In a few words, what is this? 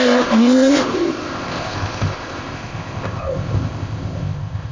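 snowmobile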